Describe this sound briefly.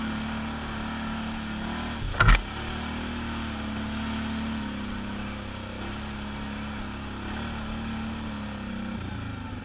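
Quad (ATV) engine running as it is ridden through deep mud ruts, its pitch rising and falling with the throttle.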